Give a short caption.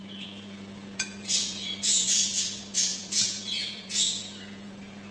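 Eating sounds of a person taking spoonfuls of pork giniling stew: irregular wet chewing, lip smacks and slurps, with now and then a metal spoon clinking on a ceramic bowl. A steady low hum lies underneath.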